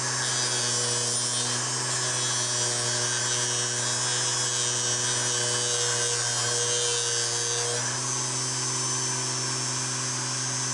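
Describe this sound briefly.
Small TM variable-speed bench polisher's electric motor running steadily while a Scotch-Brite wheel on its spindle scrubs surface rust off a steel socket, with a steady hum under a hiss of pad on metal.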